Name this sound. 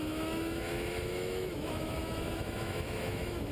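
motorcycle engine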